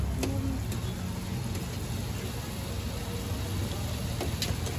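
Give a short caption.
Liver frying on a large iron tawa, with a metal spatula scraping and clicking against the plate now and then. A steady low engine-like hum runs underneath.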